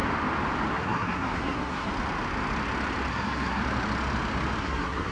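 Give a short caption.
Boeing 777 freighter's twin GE90 turbofan engines running as the aircraft rolls away on the runway. The steady jet noise.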